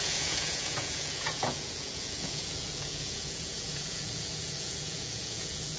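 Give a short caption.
Beef burger patties sizzling on a flat-top griddle, a steady hiss, with a few sharp metallic knocks of kitchen utensils now and then.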